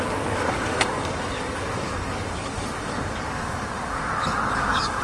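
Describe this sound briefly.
Forest birds calling, many short high chirps scattered throughout.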